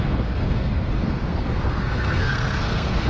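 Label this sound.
kart engine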